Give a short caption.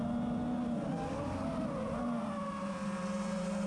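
FPV quadcopter's brushless motors and propellers whining continuously, the pitch dipping and rising with the throttle.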